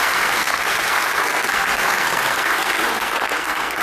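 Audience applauding: dense, steady clapping that eases off near the end.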